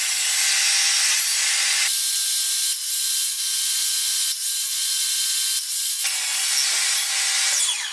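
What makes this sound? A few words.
saw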